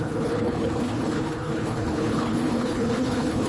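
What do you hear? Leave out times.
Honeybees buzzing at a hive entrance as foragers fly in and out: a steady hum of several overlapping pitches from many beating wings.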